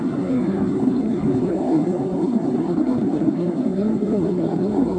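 A steady, low noise with no distinct tones and no breaks.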